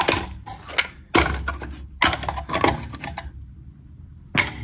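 Brass pipe fittings and caps clinking and rattling as a hand sorts through them in a plastic compartment organizer: a handful of sharp, irregularly spaced clinks with small rattles between.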